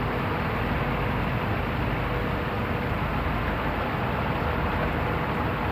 Barragem Picote, Portugal - Barragem do Picote, Portugal
Barragem do Picote, Portugal. Mapa Sonoro do rio Douro. Picote power plant. Douro River Sound Map.